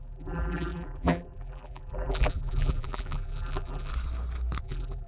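Rustling and crackling noises with scattered sharp clicks, densest in the middle, over a steady low hum.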